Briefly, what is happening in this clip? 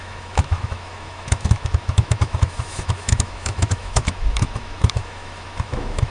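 Computer keyboard typing in irregular runs of clicks, over a steady low hum.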